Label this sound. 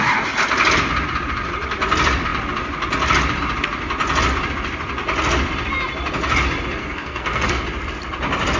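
machine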